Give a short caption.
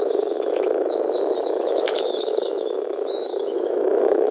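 Chorus of many male European common frogs (Rana temporaria) calling together at a spawning pond. It is a continuous deep grumbling made through their vocal sacs, the males' breeding-season mating call.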